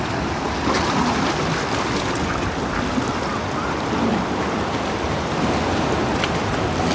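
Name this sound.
sea waves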